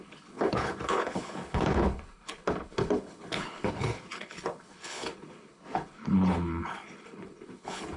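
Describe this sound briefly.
Handling noise from a G&G PRK9 airsoft gun as a battery is worked into it under its lifted top cover: irregular clicks, knocks and rubbing of plastic and metal parts.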